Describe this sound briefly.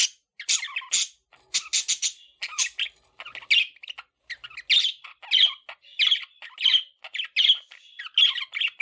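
Male budgerigars chirping and chattering in a quick, unbroken stream of short notes and squawks.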